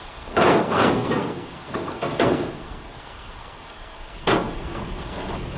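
Stainless steel automatic chicken plucker being shifted and set in place on its base: a few metal knocks and clunks, a cluster about half a second in, more around two seconds, and one sharp knock about four and a half seconds in.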